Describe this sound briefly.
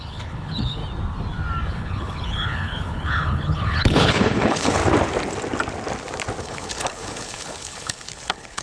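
Birds chirping and crows cawing in open country, with a few sharp clicks as the rifle is readied.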